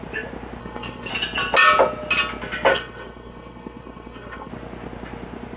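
Glass clinking and knocking as the siphon hose and hands are worked at the neck of a glass wine jug: a cluster of sharp, ringing clinks about one and a half seconds in and one more about a second later.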